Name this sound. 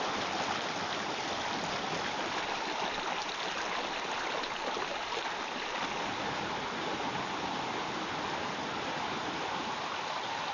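stream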